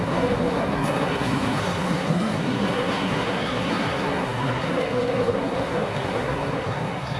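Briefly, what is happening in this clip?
DB Class 151 six-axle electric locomotive passing close by on the track.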